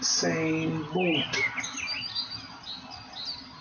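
Small birds chirping in the background, with short high falling chirps several times a second. A voice says a two-syllable word about half a second in.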